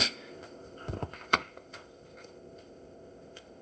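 A few brief knocks in the first second and a sharp click about one and a half seconds in, then quiet room tone.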